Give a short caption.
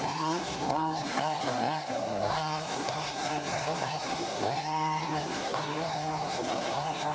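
Two-stroke petrol engines of 1/5-scale RC cars running and revving up and down, their high buzzing pitches rising and falling and overlapping as the cars accelerate and slow around the track.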